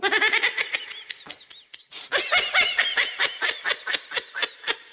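High-pitched laughter in quick repeated bursts, in two runs with a short break a little before halfway.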